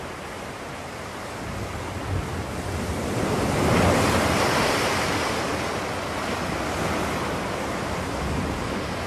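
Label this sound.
ambient noise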